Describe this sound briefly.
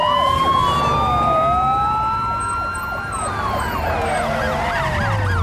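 Several police car sirens sounding at once, overlapping wails rising and falling, with stretches of rapid yelp.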